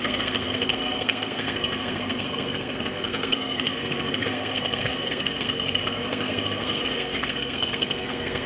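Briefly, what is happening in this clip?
Chainsaw running steadily while cutting through the top of a pine trunk.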